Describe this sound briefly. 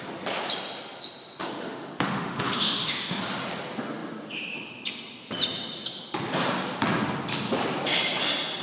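A basketball dribbled hard on a gym floor, a quick run of bounces.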